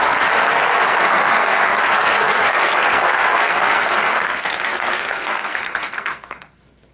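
Large audience applauding, a dense steady clapping that dies away about six seconds in.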